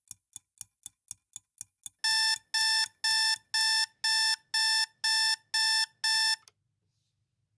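Clock ticking about four times a second, then an alarm clock beeping: nine loud, short, high-pitched beeps, about two a second, that stop abruptly about six and a half seconds in.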